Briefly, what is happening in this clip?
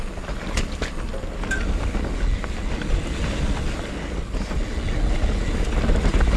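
Canyon Spectral mountain bike descending a dirt singletrack at speed: wind buffeting the microphone, tyres rolling over the ground and the bike rattling.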